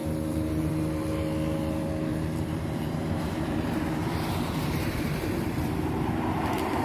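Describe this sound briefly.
Jeepney's diesel engine running steadily as it drives toward and past on a concrete highway.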